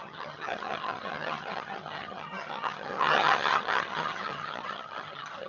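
Audience laughing and chattering, the laughter swelling to its loudest a little past halfway through.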